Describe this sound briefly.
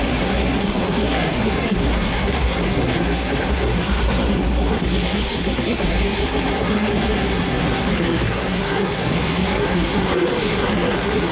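Double-stack intermodal freight cars rolling steadily past on the main track, a loud, continuous low rumble of steel wheels on rail.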